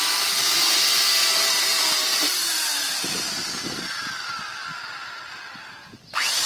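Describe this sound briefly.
INTERTOOL DT-2204 electric chainsaw cutting through a log, its motor whine rising and falling as the chain bites into the wood.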